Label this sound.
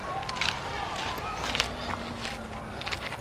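footsteps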